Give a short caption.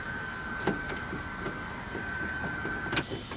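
Small metallic clicks and taps of a folding Torx key working the screws out of a car's trunk-lid grab handle.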